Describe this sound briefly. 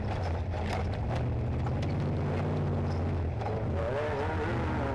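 Class 3 Early Ford Bronco race truck's engine running hard, its pitch repeatedly rising and falling as it revs, with many sharp knocks and rattles.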